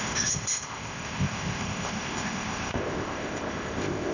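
Two sharp metallic clicks about half a second in, from the motorbike's handlebar parts being handled, over a steady low mechanical hum.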